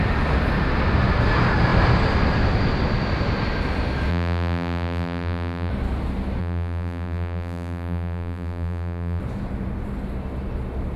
DeHui Park, Taipei City - Sitting in the park
Sitting in the park, The distant sound of airport, Traffic Sound, Aircraft flying through, Binaural recordings, Zoom H4n+ Soundman OKM II
Taipei City, Taiwan